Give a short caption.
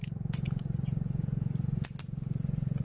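Hand pruning shears cutting small jackfruit twigs and shoots: a string of sharp clicks and snaps, over a steady low rumble.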